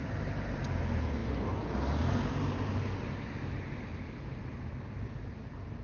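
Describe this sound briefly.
Road traffic.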